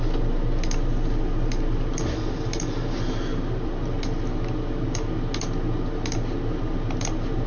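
Computer keyboard being typed on: single sharp keystrokes, irregular, about two a second, over a steady low room hum.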